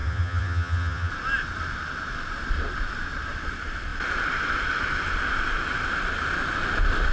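Whitewater rapid rushing, heard as a steady, muffled roar through a helmet camera's waterproof housing, with heavy low thumps near the end as the kayak is buffeted in the rapid.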